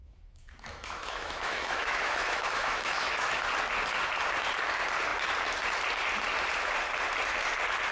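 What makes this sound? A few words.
applause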